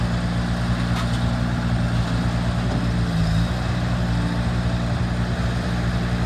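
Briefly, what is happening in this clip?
Bobcat 763 skid steer's diesel engine running steadily.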